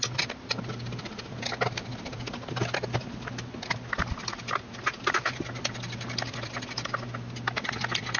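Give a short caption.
Irregular clicks, taps and small rattles of M3 bolts, a screwdriver and hard 3D-printed plastic parts being handled as geared motors are bolted into a plastic frame, with a faint steady low hum underneath.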